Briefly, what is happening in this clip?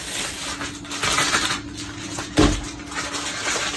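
Plastic wrapping crinkling and rustling as a rolled diamond painting canvas is unwrapped and handled.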